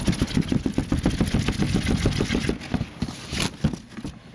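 Cardboard box being handled close to the microphone: a fast run of scraping, rustling clicks, about ten a second, then slower, with a couple of louder knocks just past the middle.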